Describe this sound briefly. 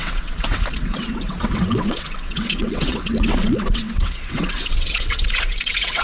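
Water running and trickling over a concrete slab, with scattered knocks and scrapes of hands at work.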